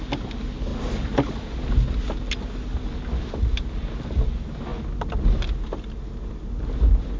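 Mercedes-Benz G500 4x4²'s 4-litre twin-turbo V8 heard from inside the cabin, a deep low rumble as the truck crawls down big rock steps, with scattered knocks and clicks from the body and suspension over the rock.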